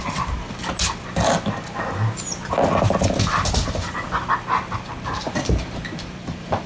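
Dogs play-wrestling on a rug, panting, with scuffling and the occasional sharp click; the loudest burst comes about three seconds in.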